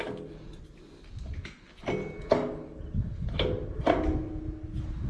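Briggs & Stratton 8 hp engine's flywheel turned and rocked by hand on a seized engine. It gives about five metal clanks with short ringing, mixed with low scraping and rattling as it moves only part way before stopping.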